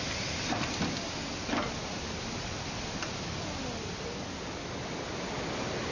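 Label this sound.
steam locomotive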